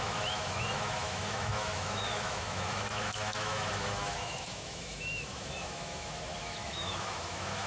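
A steady low engine drone that fades a little past the middle and comes back, with short high bird chirps every second or two and a couple of faint clicks about three and a half seconds in.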